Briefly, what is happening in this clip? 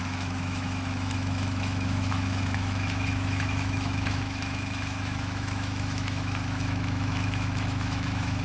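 An engine running steadily with a low hum and a thin whine.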